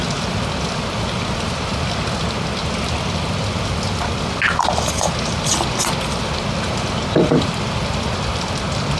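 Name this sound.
clicks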